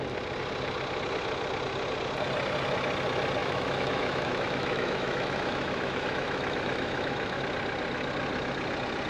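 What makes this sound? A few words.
car engine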